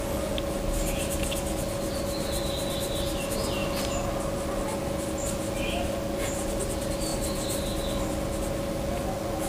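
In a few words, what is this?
paintbrush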